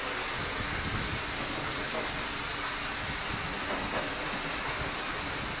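High-pressure drain jetter blasting water into a septic pipe to clear a blockage of cat sawdust litter: a loud, steady rushing hiss that comes on at the start, replacing the machine hum just before.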